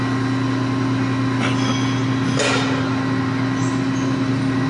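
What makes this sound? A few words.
engine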